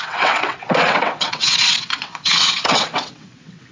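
A few sudden metallic clinks and rattles from a hand tool being worked into a sofa, about a second in and again twice between two and three seconds in.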